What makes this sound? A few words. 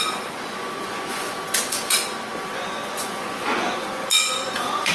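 utensil on bowl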